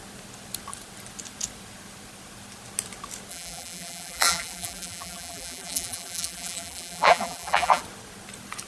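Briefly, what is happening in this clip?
Small hard-plastic toy parts being handled and pressed together.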